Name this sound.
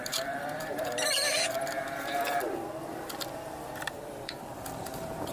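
ratchet wrench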